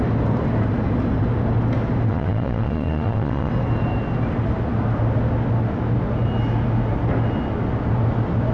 Bahnhofpl., Bern, Schweiz - Bern, Bahnhof, Gleis 6
Waiting for a train on the moderately crowded platform No 6.